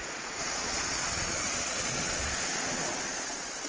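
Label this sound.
waves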